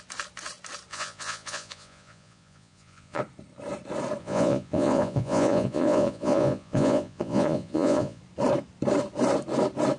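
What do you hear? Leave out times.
Small screwdriver turning screws into the plastic housing of a Lego train motor: fast, rhythmic rasping strokes in two louder runs, with softer ticking between them.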